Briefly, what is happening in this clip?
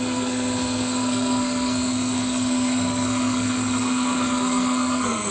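Small metalworking lathe running steadily with an even motor whine while a cutting tool turns down the outside diameter of a brass chronometer wheel blank.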